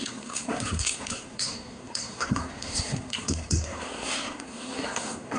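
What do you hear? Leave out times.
Close-up eating sounds: crunchy bites and chewing of noodles and a crisp fried snack, with chopsticks and spoons clicking against ceramic bowls and a few soft low thumps.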